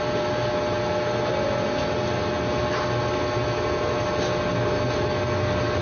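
Room tone: a steady electrical hum with a faint hiss, and a few faint ticks.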